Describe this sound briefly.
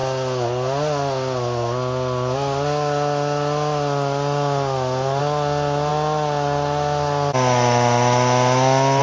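Chainsaw running at high speed and cutting a fallen tree trunk, its pitch sagging and recovering several times as it bites into the wood.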